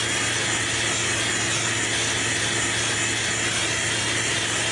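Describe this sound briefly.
Vacuum cleaner running steadily with a brush attachment drawn over the slotted plastic grille of a tower fan to suck out dust. Its upper noise wavers slightly as the nozzle moves.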